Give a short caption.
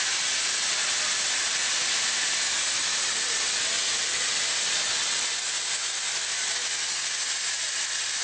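Mori Seiki NT3200 DCG CNC turning-milling center running: a loud, steady hiss with a high whine.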